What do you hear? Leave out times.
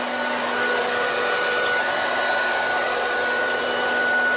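Branco BSA 800C 2000 W electric leaf blower running in blower mode: a steady high motor whine over rushing air.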